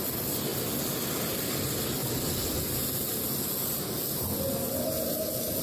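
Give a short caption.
Oxy-fuel torch flame hissing steadily while brazing a copper refrigeration pipe joint.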